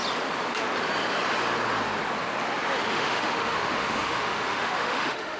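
Distant city road traffic, a steady hiss, with a low engine hum rising briefly about three and a half seconds in.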